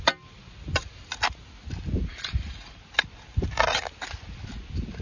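Steel spade digging into rocky field soil: a series of sharp chops as the blade strikes dirt and stones, with a longer crunching scrape about four seconds in.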